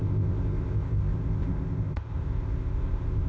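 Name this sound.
background rumble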